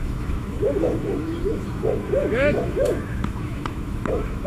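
Outdoor ambience of a low wind rumble with faint distant voices, broken by three sharp knocks in the second half.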